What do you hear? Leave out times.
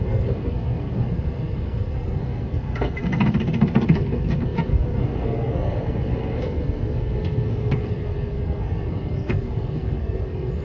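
Interior running sound of a Seibu 10000 series electric train, heard in the car above the line breaker: a steady rumble of wheels on rail with irregular sharp clacks.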